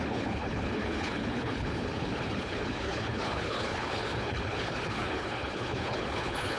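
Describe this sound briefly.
Container freight wagons rolling past at close range.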